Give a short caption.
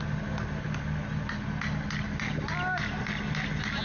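Open-field ambience at a cricket ground: a steady low hum with scattered sharp clicks.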